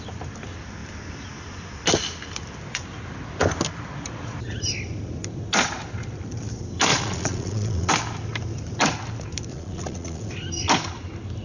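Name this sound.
hatchet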